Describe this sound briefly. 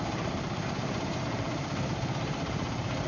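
Engine of a two-ton ride-on baby roller (small tandem asphalt roller) running steadily as it drives over the road surface compacting asphalt.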